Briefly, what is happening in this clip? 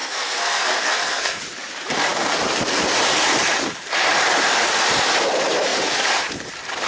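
Skis scraping and hissing over packed piste snow at speed, mixed with wind rushing over the microphone.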